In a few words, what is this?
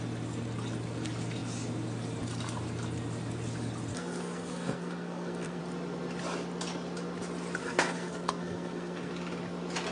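room tone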